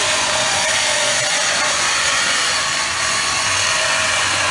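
Handheld electric power tool cutting into a car's metal exhaust pipe: a loud, steady cutting noise as the muffler is cut out for a muffler delete.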